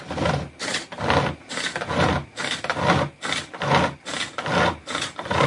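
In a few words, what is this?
scraping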